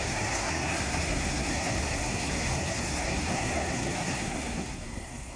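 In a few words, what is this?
freight train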